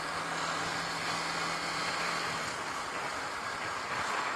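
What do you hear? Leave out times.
A Honda CBF125's 125cc single-cylinder engine is running on the move.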